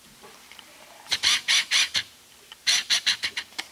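Paper card and cardboard being handled: two quick runs of short scratchy rustles, about five strokes, a pause, then about seven more.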